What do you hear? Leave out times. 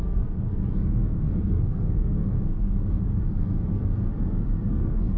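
Nissan X-Trail Hybrid driving on the road, heard from inside the cabin: a steady low rumble of tyres, road and drivetrain.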